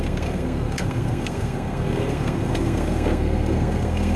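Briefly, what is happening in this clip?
Car engine and road rumble heard from inside a moving car in city traffic. The engine note climbs steadily as the car accelerates.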